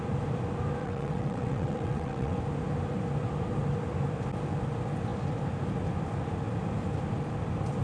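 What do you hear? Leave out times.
Steady mechanical hum over a constant rushing noise, with two held tones that never change.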